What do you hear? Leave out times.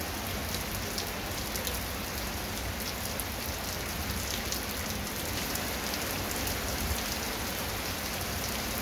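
Steady rain falling on a wet concrete path and grass: an even hiss with a fine patter of individual drops.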